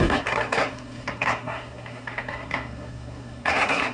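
A boxed frosted LED globe bulb being handled and shaken, with a thump at the start and then several short bursts of clinking rattles from inside the small carton. The loose rattle sounds like a damaged bulb.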